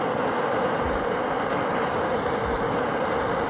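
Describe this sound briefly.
Two handheld gas blowtorches hissing steadily as their flames play on a steel padlock.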